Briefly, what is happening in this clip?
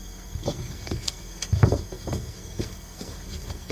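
Tarot cards being shuffled and handled on a cloth-covered table: irregular soft thuds, taps and slides of card stock.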